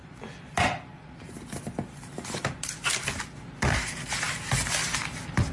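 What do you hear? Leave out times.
Plastic cleaning-product bottles and a canister being set down one after another on a granite countertop.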